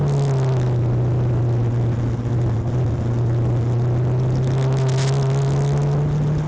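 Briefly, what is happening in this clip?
A Legend race car's Yamaha motorcycle four-cylinder engine running hard at racing speed over wind and tyre noise.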